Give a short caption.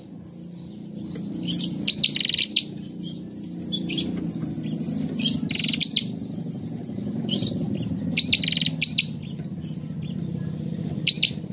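Female ashy tailorbird (prenjak) calling.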